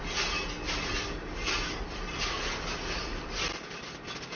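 Repeated rasping scrapes by hand: about six strokes at an even pace, a little over half a second apart, then a run of quicker, lighter strokes near the end.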